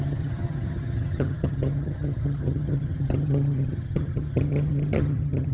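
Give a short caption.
A motor vehicle's engine running close by, a deep steady rumble.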